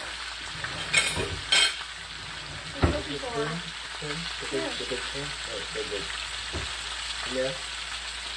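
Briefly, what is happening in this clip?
Meat sizzling and frying in hot oil in a cast iron skillet, with a few sharp knocks and clicks against the pan.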